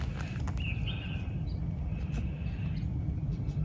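A few faint, short chirps of small birds over a steady low background rumble, with some light ticks in the first second.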